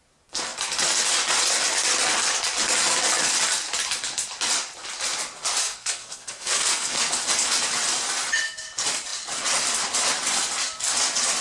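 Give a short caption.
Plastic-foil bag of Lay's potato chips crinkling and crackling as it is handled and opened, in uneven bursts.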